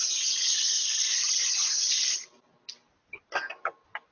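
A steady hiss for about two and a half seconds that starts and cuts off sharply, followed by a few light clicks of kitchen items being handled.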